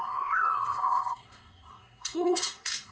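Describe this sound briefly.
White-rumped shama singing: one long whistled note gliding down and ending in a warble.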